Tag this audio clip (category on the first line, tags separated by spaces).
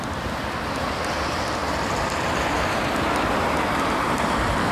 Soundscapes > Urban
car tampere vehicle